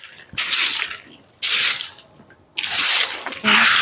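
Short hand broom sweeping dry grass and fallen banyan leaves on dirt ground: four separate strokes, each about half a second long.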